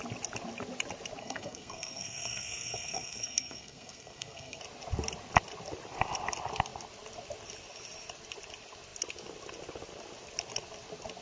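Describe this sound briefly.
Underwater ambience on a scuba dive: swells of bubbling from exhaled air.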